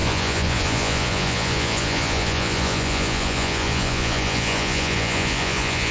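Heavy summer downpour: rain falling steadily, an even hiss with no let-up.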